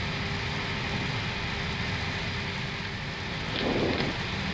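Steady rushing noise on an Airbus A321neo flight deck while engine number two is being started, with a short louder sound about four seconds in.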